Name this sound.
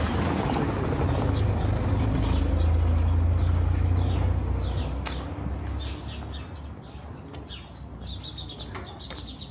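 car, birds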